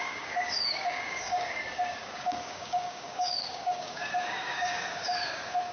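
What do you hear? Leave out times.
Coppersmith barbet calling its monotonous 'tonk-tonk-tonk'.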